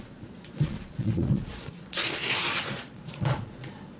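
A woven plastic sack rustles and crinkles as logs are pulled out of it, with a few dull knocks of the logs on the wooden workbench.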